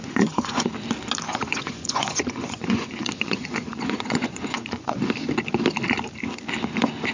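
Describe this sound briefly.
Close-miked biting and chewing of a fat chocolate Oreo-cookie macaron.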